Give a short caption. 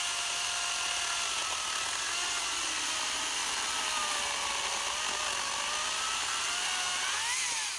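Makita 18V brushless top-handle chainsaw (XCU06Z) sawing through a 9-inch birch log, close to the limit of its 10-inch bar. After a couple of short blips.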